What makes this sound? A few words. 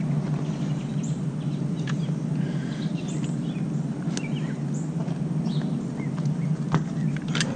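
center cap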